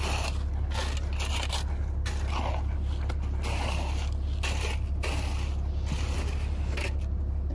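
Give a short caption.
Steel shovels scraping and pushing through wet concrete in short, irregular strokes, with a steady low hum underneath.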